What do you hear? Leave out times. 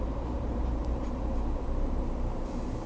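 Steady low-pitched background hum with a little hiss, with no distinct events.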